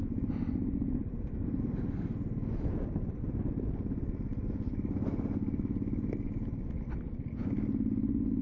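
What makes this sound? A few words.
motorcycle engine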